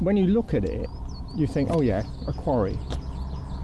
Talk to Dartmoor Park Ranger 8.42am
Devon, UK, 23 March 2011